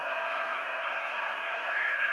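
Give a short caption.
ICOM IC-PCR1000 shortwave receiver in lower sideband with a narrow 2.8 kHz filter, putting out a steady band-limited hiss of static as it is tuned down the 40 m amateur band. Signals passing through the passband are heard as steady whistle tones, each at a different pitch, coming and going.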